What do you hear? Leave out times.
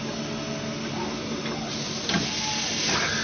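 Mazak INTEGREX 200-IV CNC turning-milling centre running, a steady machine hum with several constant tones while its milling head moves.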